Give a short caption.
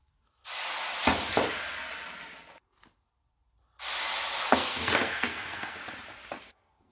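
Hot freshly cast zinc ingots dropped one at a time into a pot of water to quench. Each one lands with a sharp splash and hisses.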